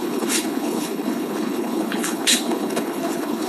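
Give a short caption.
Marker on a whiteboard.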